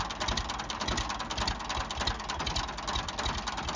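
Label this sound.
tractor engine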